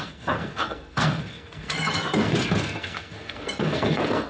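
A string of knocks, thumps and clinks from a person climbing down a ladder out of an attic opening and moving off, with a brief metallic ringing about two seconds in.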